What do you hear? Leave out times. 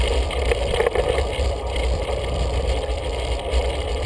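Steady rumble of wind and road noise picked up by a camera on a moving bicycle.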